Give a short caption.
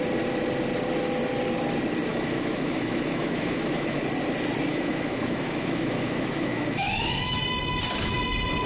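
New York City Subway R143 train humming in a station, with a few steady whining tones from its electrical equipment.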